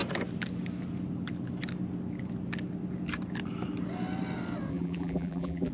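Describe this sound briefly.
Electric trolling motor on an Old Town AutoPilot kayak running with a steady hum, with scattered clicks, knocks and scrapes from handling a small mangrove snapper on the line.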